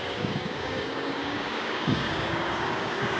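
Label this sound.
jet engine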